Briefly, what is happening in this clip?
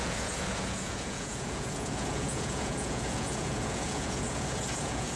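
BlueMAC fines clean-up plant running: a steady mechanical rumble of conveyors and screens, with a dense, gravelly clatter of trommel fines travelling over them.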